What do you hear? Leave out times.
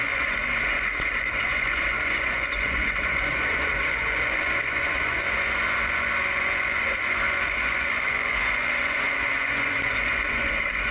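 Dirt-track race car's engine running hard, heard from inside the cockpit as a loud, steady din of engine and wind noise.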